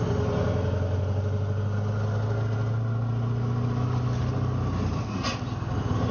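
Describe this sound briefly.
Scania R500 V8 truck engine with loud exhaust pipes, heard from inside the cab while driving.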